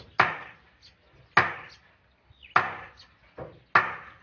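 A hammer pounding a wooden block set on top of a blue PVC well pipe, driving the pipe down into the borehole in manual drilling. Four sharp wooden knocks about a second and a quarter apart, each dying away quickly.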